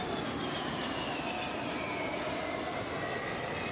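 Boeing KC-135 Stratotanker's four CFM56 turbofan engines during a flyby: a loud, steady rush of jet noise with a high whine that slowly falls in pitch as the tanker moves away.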